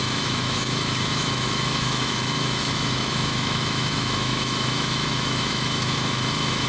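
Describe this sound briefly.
Steady low mechanical drone, like an engine or generator running at an even pace without change.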